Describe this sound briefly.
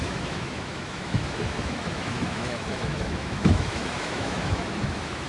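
Sea water sloshing and lapping around a small boat beside a cliff, with wind rumbling on the microphone and a few low thumps.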